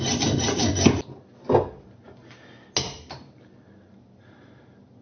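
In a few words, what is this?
hacksaw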